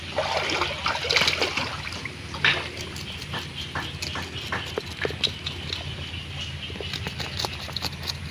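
Knife scraping the scales off a small fish against a wet concrete ledge: a series of short, sharp scrapes and clicks, densest about half a second in. Shallow stream water runs and splashes around it.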